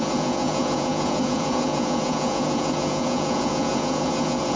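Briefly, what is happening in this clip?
Hoover VisionDynamic front-loading washing machine spinning its drum at a steady speed in an intermediate spin, the motor giving a constant whine over the drum's hum; the owner puts this spin at only about 400 rpm.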